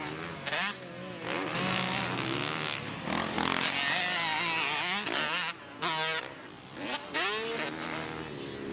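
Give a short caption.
Several dirt bikes running on a motocross track, their engines revving up and down as they ride.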